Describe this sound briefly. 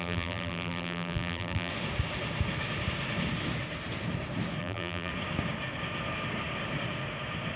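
Electric commuter train running.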